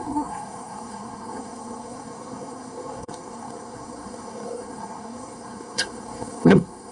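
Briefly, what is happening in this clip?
Steady electrical hum on an open microphone.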